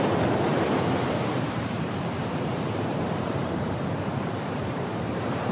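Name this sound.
ocean waves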